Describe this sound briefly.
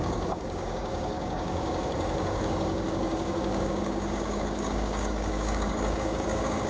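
Car engine running with a continuous, rapid ticking ('clic, clic, clic') from the top of the engine: out-of-adjustment valves or lifters in the valve train.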